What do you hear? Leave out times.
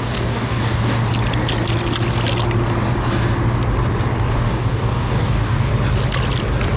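Steady rush of river current flowing around wading legs and a landing net held in the water, with scattered small clicks and splashes.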